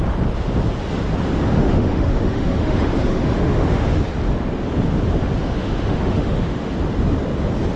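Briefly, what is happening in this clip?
Sea waves breaking on rocks and washing up a small sandy shore.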